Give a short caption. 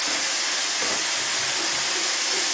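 iRobot Roomba robot vacuum running across a tiled floor: a steady whirring hiss from its vacuum motor and brushes, with a few faint low thumps.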